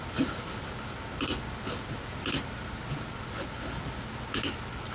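A few faint, sharp clicks spaced a second or two apart, the last one doubled: a finger tapping an iPhone's touchscreen.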